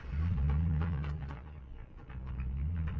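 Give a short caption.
A Ford car heard from inside the cabin while reversing.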